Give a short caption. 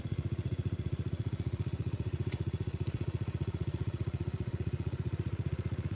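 Motorcycle engine idling with an even, steady putter.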